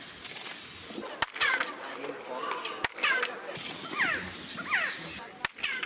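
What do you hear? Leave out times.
Hand claps in front of the stone stairway of the Kukulcán pyramid, answered by its chirped echo. There are a few sharp claps.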